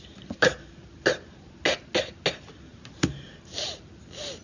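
A woman voicing isolated phonics sounds: a run of about six short, clipped 'k' sounds for the letters 'ck', then near the end two breathy 'th' sounds.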